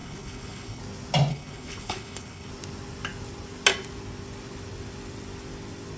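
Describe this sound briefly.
Finished lauki and suji halwa, with the ghee released from it, still sizzling in a non-stick pan over a low steady hum, with a steel spoon knocking against the pan a few times.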